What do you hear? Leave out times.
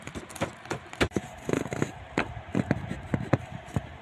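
Coloured pencil scratching on paper in quick, irregular strokes.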